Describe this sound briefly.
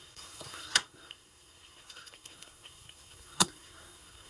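Hands working at a workbench: paper and masking tape rustling and being pressed down, with small metal parts clinking and a steady low hum underneath.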